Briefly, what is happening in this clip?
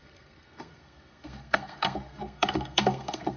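Clicks and knocks from handling a plastic blender jar.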